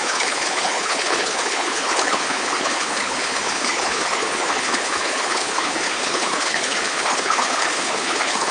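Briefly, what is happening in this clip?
A clear stream babbling steadily, an even rush of flowing water.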